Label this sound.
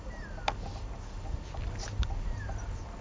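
diesel locomotive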